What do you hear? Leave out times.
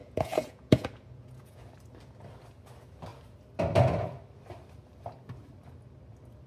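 A spatula knocking and scraping against a bowl and a slow cooker crock as cooked vegetables are scraped out of the bowl: about seven sharp knocks close together.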